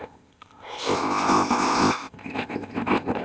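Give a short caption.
Close-miked eating sounds of spicy ramen with octopus: wet chewing and mouth clicks throughout.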